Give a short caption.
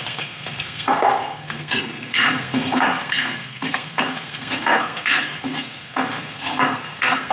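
Green chillies and cumin seeds sizzling in hot oil in a kadhai for a tempering.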